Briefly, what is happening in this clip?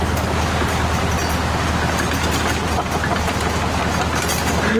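Narrowboat's 1.5 BMC diesel engine idling steadily, with a constant low hum under a steady rushing noise.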